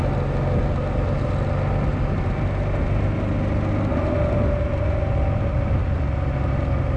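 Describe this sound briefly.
Honda XL650V Transalp's V-twin engine running under way, its pitch rising and falling several times with the throttle.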